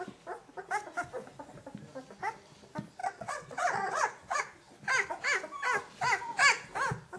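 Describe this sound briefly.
Two-week-old Leonberger puppies crying and squealing, several at once.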